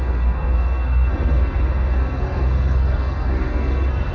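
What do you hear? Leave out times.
Steady low rumble of heavy road traffic in a jam.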